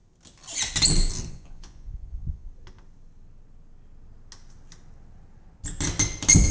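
Double pantry doors with metal lever handles being opened: a quick cluster of latch clicks and rattles about half a second in. A second, similar cluster near the end as the doors are shut again.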